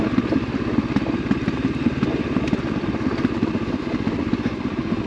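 Motorcycle engine running steadily while the bike rides slowly down a steep, rough gravel track, with a rattly clatter from the stones under the tyres.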